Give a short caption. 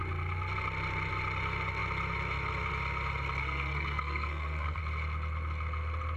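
Go-kart running at speed, its motor sound gliding up and down in pitch as it speeds up and slows.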